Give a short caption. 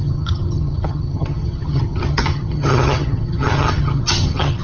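Close-miked eating: a person biting and chewing shrimp held in the fingers.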